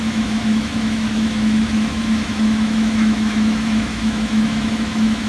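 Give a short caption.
A steady low machine hum over a faint hiss.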